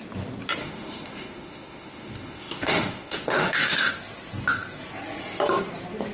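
Scattered light metallic clinks and scrapes from handling a coil of thin shower-heater resistance wire as it is pushed back along its winding, loudest in a cluster about two and a half to three and a half seconds in.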